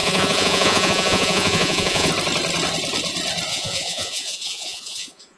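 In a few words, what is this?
sewing machine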